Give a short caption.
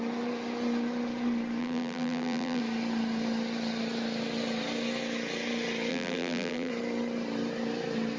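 Diesel pickup truck's engine held at high, nearly constant revs under full load as it drags a weight-transfer sled down the pulling track.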